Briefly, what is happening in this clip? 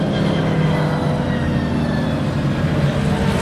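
Grand-Am race cars, Daytona Prototypes and a GT car, passing at speed one after another, engines at high revs. The engine notes overlap and fall slightly in pitch as the cars go by.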